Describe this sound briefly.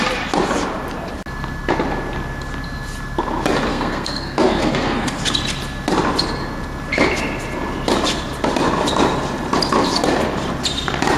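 Tennis rally on a hard court.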